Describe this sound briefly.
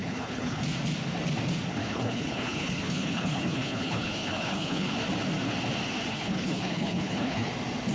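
Loud, steady noise of a South Western Railway electric multiple-unit train moving along the platform, its wheels running on the rails.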